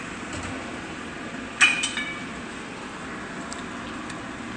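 A spoon clinks sharply against a seasoning container about two seconds in while salt is spooned out, with a short ring and a lighter second clink just after. A few faint ticks follow over a steady low background hum.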